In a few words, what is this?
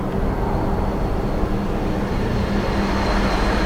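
train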